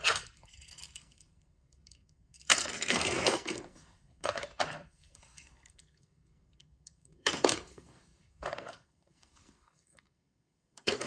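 Toy cars clattering and clinking as they are rummaged through, in about six short bursts with pauses between them.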